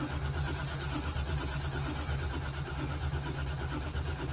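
Starter motor cranking the Oldsmobile Cutlass's fuel-injected V8 over steadily with an even, rhythmic beat, without it catching: a cold engine that hasn't been started in a while.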